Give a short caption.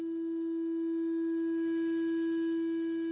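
A warning siren sounding one steady held tone with overtones, slowly swelling louder and softer.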